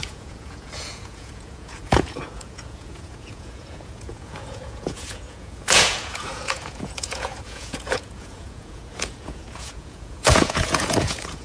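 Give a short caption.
Axe blows splitting a black locust firewood round on a chopping block.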